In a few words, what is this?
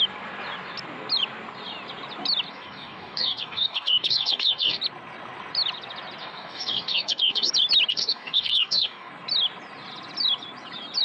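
white-eye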